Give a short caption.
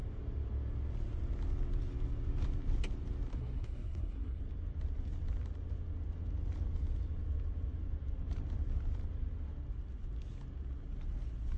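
Car engine and tyre rumble heard from inside the cabin while driving a narrow mountain road.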